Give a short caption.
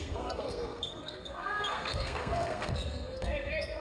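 Live basketball game sound in a large gym: a basketball repeatedly dribbled on the hardwood floor amid indistinct shouting voices of players and spectators.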